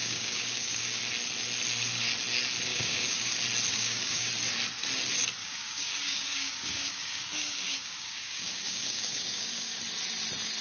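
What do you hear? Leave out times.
Power grinder working the steel of an old bearing: a steady, hissy grind with faint motor hum, easing off briefly several times as the tool is lifted from the metal.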